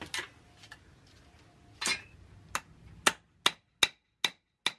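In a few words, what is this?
impact driver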